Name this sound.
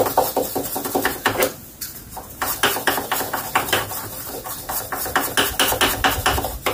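hand tool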